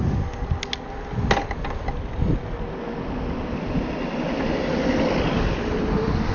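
Bosch Performance Line e-bike drive unit pulling under full assist as the bike accelerates. Its faint whine rises slowly in pitch over rushing wind and tyre noise, with a few sharp clicks about a half and one and a half seconds in.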